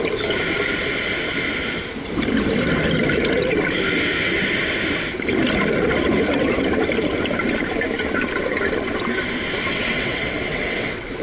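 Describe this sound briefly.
A scuba diver breathing through a regulator underwater: a hissing inhale through the demand valve.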